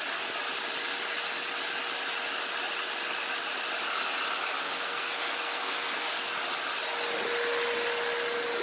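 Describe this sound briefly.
Cordless reciprocating saw running and cutting into a cast iron radiator: a steady motor whine with the blade rasping on the metal.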